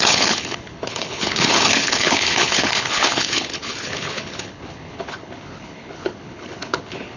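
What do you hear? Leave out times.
Clear plastic shrink-wrap on a cardboard box being picked at with fingernails and torn off, crinkling and crackling in scattered bursts.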